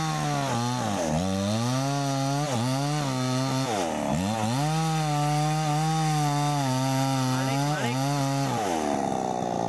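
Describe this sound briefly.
New West 628 two-stroke chainsaw running at high revs as its chain cuts into a sengon tree trunk. The engine note sags and recovers again and again as the chain bogs in the wood.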